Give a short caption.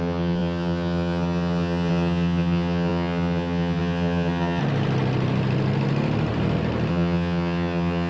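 Vehicle engines running steadily at low speed, a farm tractor and a utility vehicle creeping along together.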